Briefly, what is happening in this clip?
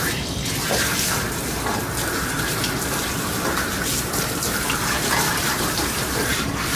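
Water spraying steadily from a handheld nozzle on a coiled hose, rinsing shampoo out of a wet dog's coat and splashing down into a bathtub.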